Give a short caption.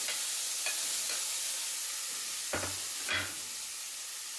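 Chopped onion, green chilli and tomato sizzling steadily in hot oil in a frying pan on a gas burner.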